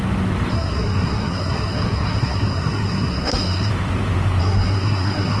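A 9-iron striking a golf ball on a full approach swing: one sharp click a little over halfway through. Under it runs a steady low hum.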